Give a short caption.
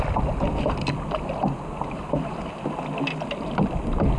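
Wind buffeting the microphone of a kayak-mounted camera, with choppy water lapping against the plastic kayak hull and scattered clicks and knocks.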